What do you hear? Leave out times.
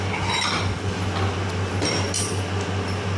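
Ceramic bowls and plates set down and shifted on a stainless-steel counter: four separate clinks and knocks, the last two close together. A steady low fan hum runs underneath.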